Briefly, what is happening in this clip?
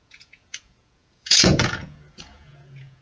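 Beyblade Burst spinning tops in a plastic stadium.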